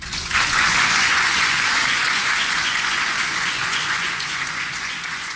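Audience applauding at the end of a talk: the clapping starts about half a second in, stays loud and steady, and slowly fades toward the end.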